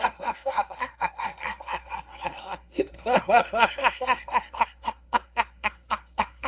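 A man laughing hard: a long, unbroken run of short, rapid laughs, about four or five a second.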